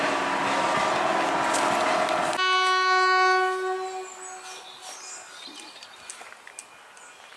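Heritage diesel locomotive and train running loudly, then after a sudden cut a single long horn note that fades away over about a second and a half, leaving quiet outdoor ambience.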